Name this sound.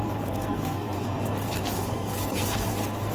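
rubbing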